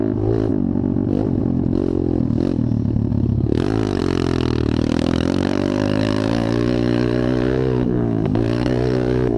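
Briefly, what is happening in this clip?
Motocross dirt bike engine heard from on board, revving up and dropping off again and again as the rider accelerates down straights and backs off for jumps and corners.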